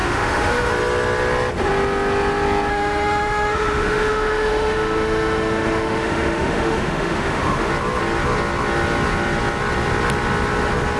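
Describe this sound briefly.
Holden HQ Monaro race car's V8 engine at full throttle, heard from inside the cockpit, with wind and road noise.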